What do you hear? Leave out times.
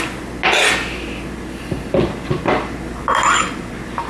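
A kitchen knife scraping food off a cutting board and against a colander bowl.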